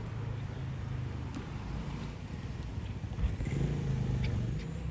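A motor vehicle engine running, its pitch and loudness rising for about a second past the middle.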